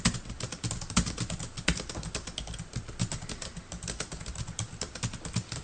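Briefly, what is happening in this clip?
Fast typing on a computer keyboard, heard close up.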